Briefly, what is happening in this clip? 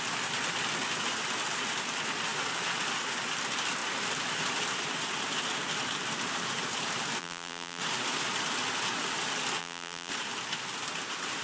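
Heavy rain pouring down steadily onto a paved driveway and trees, an even hiss throughout.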